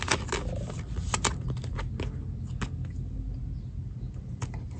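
Clear soft plastic card sleeve rustling and crinkling faintly as a baseball card is slid into it and handled, with scattered small clicks, most of them in the first second and a half.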